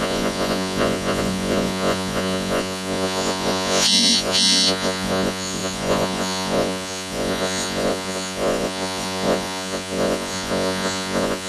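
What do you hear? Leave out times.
Domestic cat purring faintly and steadily in rapid pulses while being massaged, a sign of contentment.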